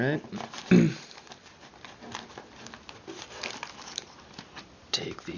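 Wax-paper trading card packs crinkling in the hands as they are taken out of their cardboard display box, in irregular small crackles.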